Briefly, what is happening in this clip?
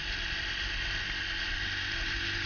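Orcal Astor 125 motorcycle's 125 cc single-cylinder engine running while under way.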